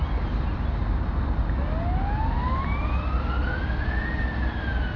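An emergency vehicle's siren wailing: one slow rise in pitch followed by a slow fall. It plays over a steady low rumble.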